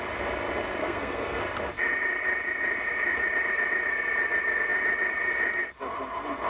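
Medium-wave AM car radio (Audi MMI Basic) tuned between stations, giving hissy static with no clear programme. The sound drops out briefly twice as the tuner steps up 9 kHz: about one and a half seconds in, from 1476 to 1485 kHz, and again near the end. While on 1485 kHz a steady high whistle sits over the static.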